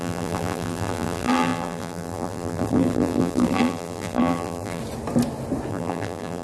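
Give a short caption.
Water boiling steadily in a stainless steel saucepan with tomatoes and dried red chillies, cooked until the tomato skins peel off.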